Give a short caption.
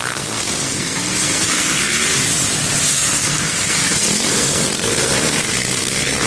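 Several dirt bikes riding around a motocross track, their engines revving up and falling back again and again through the gears as they pass.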